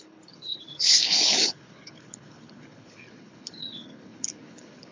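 Boiled crawfish being peeled by gloved hands, with small shell clicks and one loud, hissy slurp lasting under a second about a second in. Short chirping birds twice.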